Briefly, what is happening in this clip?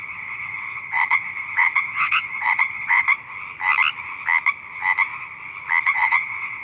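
Frogs calling at night. First comes a series of short repeated croaks over a steady background of calling.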